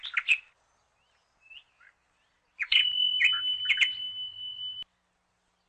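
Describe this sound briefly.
A bird chirping in short phrases of quick, evenly repeated high notes.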